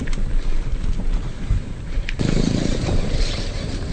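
Mountain bike rolling along a dirt road, its tyres rumbling and wind buffeting the action-camera microphone, with a few clicks and rattles from the bike. About two seconds in the sound changes abruptly to a busier rattle as the bike rides over cobblestones.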